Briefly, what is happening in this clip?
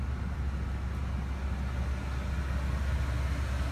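A motor vehicle approaching and passing close.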